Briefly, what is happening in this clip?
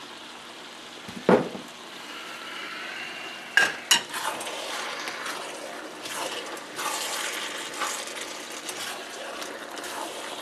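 Stir-fry of beef, noodles and vegetables sizzling in a hot steel wok.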